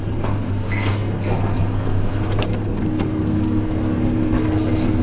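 Car engine idling steadily, with a few light clicks and knocks.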